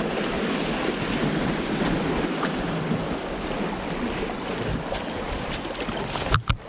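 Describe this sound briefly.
Sea waves washing over shoreline rocks as the tide floods in, with wind buffeting the microphone.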